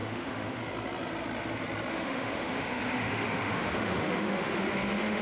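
DJI Agras T30 six-rotor agricultural drone's propellers humming steadily in flight, growing gradually louder as it flies in closer.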